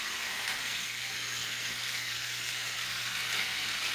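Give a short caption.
Battery-operated TrackMaster motorized toy trains running on plastic track: a steady high whir of the small motors and gearing, with the plastic wheels rattling along the rails.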